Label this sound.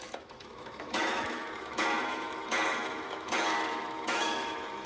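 wall clock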